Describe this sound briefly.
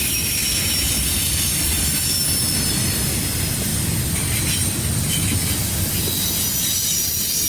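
Double-stack intermodal container well cars rolling past on a curve, their steel wheels squealing against the rail in thin high-pitched tones that come and go, over a steady low rumble of the passing cars.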